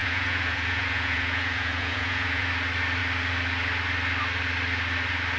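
Diamond DA20's four-cylinder piston engine and propeller running steadily in flight, a constant low drone heard inside the small cockpit.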